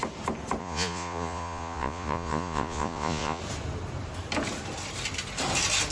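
Knife chopping on a wooden cutting board in quick runs of about five strokes a second, over a steady low hum, with one louder thump near the end.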